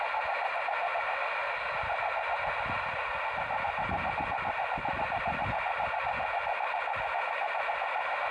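Received microwave signal from a transceiver speaker: a rough, rapidly fluttering tone over hiss. This is the auroral-like sound of a signal scattered off rain clouds.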